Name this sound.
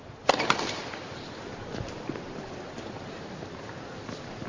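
impact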